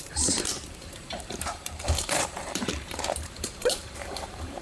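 A fire crackling in a fire pit, with irregular sharp pops and snaps.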